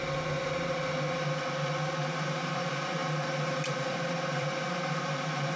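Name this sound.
machinery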